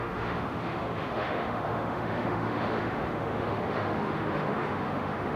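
Aircraft engine running steadily: a constant drone that neither rises nor falls.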